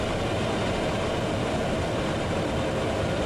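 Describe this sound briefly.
Steady cockpit noise of a private jet on final approach in landing configuration, gear down and flaps at 35: the rush of airflow over the airframe mixed with the hum of its jet engines.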